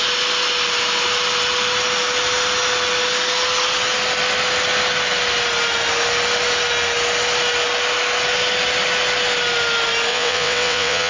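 Electric die grinder with a flame burr running at high speed and grinding into wood: a steady high whine over a hissing grind. The pitch sags slightly twice as the burr bites under load.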